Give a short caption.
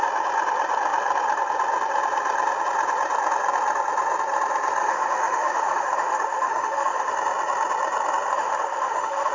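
OO gauge model Class 40 diesel locomotive running along the layout hauling a rake of model sliding-wall vans. A steady running sound whose pitch drifts slowly.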